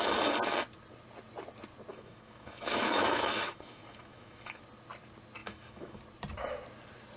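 Instant ramen noodles slurped loudly off chopsticks twice, a long slurp at the start and a shorter one about two and a half seconds in, followed by chewing with scattered small clicks.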